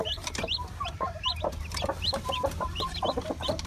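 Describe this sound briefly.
Bangkok game chickens clucking, mixed with many short high peeps from chicks.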